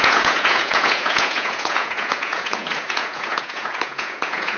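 Audience applauding: many hands clapping together, with a few sharper single claps standing out above the rest.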